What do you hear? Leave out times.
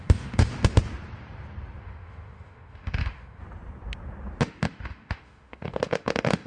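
Daytime aerial fireworks going off in a rapid, dense barrage of bangs and crackling reports.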